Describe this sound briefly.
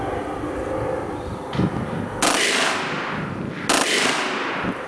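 M16A1 5.56 mm rifle fired one shot at a time.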